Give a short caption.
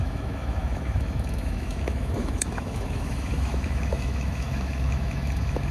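Small diaphragm pump running steadily with a low hum, sucking power steering fluid out of the reservoir through a hose into a bottle.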